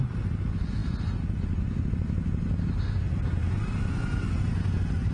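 Kawasaki Ninja 250 motorcycle engine running steadily at cruising speed, heard from the rider's own bike with wind noise over the microphone.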